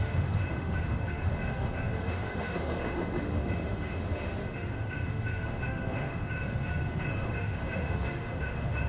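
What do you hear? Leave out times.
BNSF freight train rolling past, a steady loud rumble of wheels on rail with a steady high-pitched whine over it.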